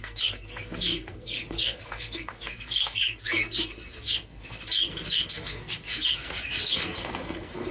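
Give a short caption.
Many caged pet birds, cockatiels and other small parrots, chirping together in a dense, continuous chatter of short high chirps.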